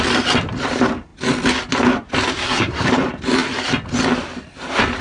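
Stanley No. 71 router plane paring the bottom of a channel in a wooden board, its iron scraping through the wood in short repeated strokes, about two a second, until the strokes stop near the end.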